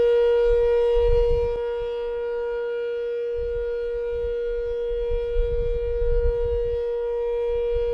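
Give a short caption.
Sentry 10V eight-port electromechanical fire siren sounding a wail.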